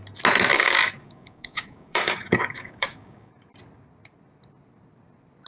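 A small metal screw dropping onto a wooden tabletop: a sharp ringing clatter about half a second in, then a few smaller bounces and rattles over the next two seconds or so, followed by faint ticks.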